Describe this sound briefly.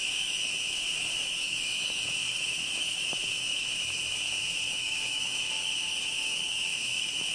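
A steady, high-pitched hiss from the dense crackling of hundreds of firework batteries going off at once, with no single bangs standing out.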